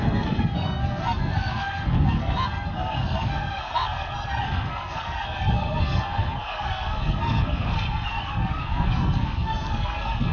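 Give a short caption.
A large flock of whooper swans calling together in a continuous chorus of overlapping honking and bugling.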